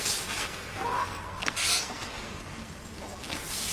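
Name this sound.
ice skates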